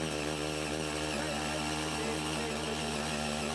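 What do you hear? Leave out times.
Small 3.3 hp gasoline engine of a CY80 mini power tiller running steadily at working speed while its six rotary tines till red clay, the engine pitch wavering slightly now and then.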